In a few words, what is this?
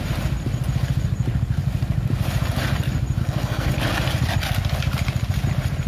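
leaves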